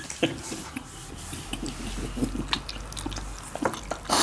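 Close-up chewing and biting of steamed momo dumplings with a full mouth: wet smacks and small clicks, with a short breathy burst near the end.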